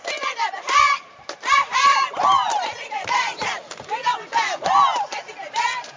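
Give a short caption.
A cheerleading squad of girls shouting a chant together in high voices, with hand claps.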